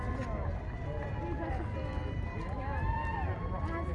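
Background voices of people talking nearby, fainter than a close speaker, over a steady low outdoor rumble.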